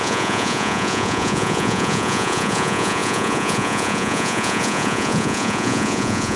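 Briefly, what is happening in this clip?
12-valve Cummins turbo diesel inline-six of a yard tug idling steadily.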